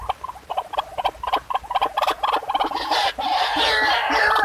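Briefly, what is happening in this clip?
White-breasted waterhen calling.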